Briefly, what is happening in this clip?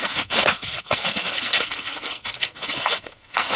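Handling noise of potting a pineapple crown: its stiff leaves and a soft plastic nursery pot rustle and crinkle against gloved hands as the crown is set into the soil. Sporadic rustles and small clicks.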